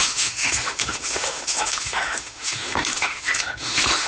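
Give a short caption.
Two dogs play-fighting.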